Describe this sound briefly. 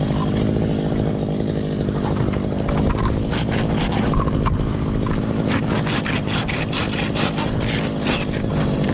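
Chainsaw engine idling steadily.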